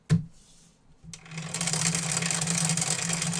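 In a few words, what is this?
dice shaker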